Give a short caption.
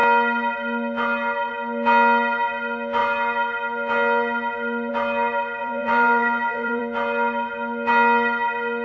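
A swinging church bell ringing.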